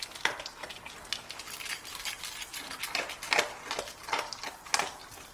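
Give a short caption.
Labrador retriever eating dry kibble from a slow-feeder bowl.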